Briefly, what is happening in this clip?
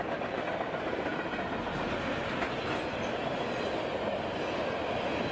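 Freight cars (tank cars, boxcars and covered hoppers) rolling past: a steady, loud rumble of steel wheels on rail with continuous clickety-clack as the wheels pass over the rail joints.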